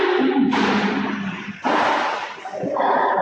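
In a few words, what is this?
voice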